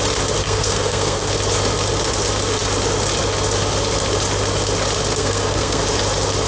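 Norwegian pancake batter sizzling in a frying pan on the stove: a steady sizzle with fine crackling pops, over a steady low hum.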